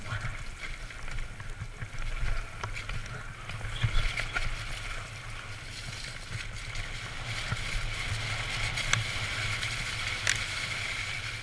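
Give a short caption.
Trek Fuel EX 8 full-suspension mountain bike ridden fast down a dirt forest trail, heard from a camera mounted on the rider: steady rumble of wind and tyres on dirt and leaves, with scattered sharp rattles and knocks from the bike over bumps.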